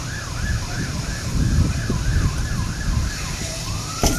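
Emergency vehicle siren on a fast yelp, the pitch sweeping up and down two or three times a second, then changing to a slower rising tone near the end. A sharp knock comes just before the end.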